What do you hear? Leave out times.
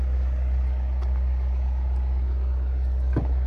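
Mitsubishi L200 pickup's diesel engine idling, a steady low rumble.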